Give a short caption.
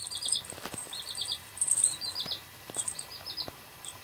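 Baby chick peeping.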